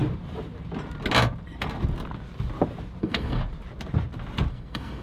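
Campervan seat being swivelled round on its swivel base by hand: a scrape about one and a half seconds in, then a series of short clunks and knocks as the seat is worked into place.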